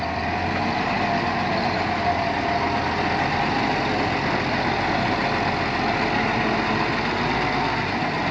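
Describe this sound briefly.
Nissan Diesel V8 dump truck's engine running under load as the tipper body is raised, with a wavering whine over the engine note.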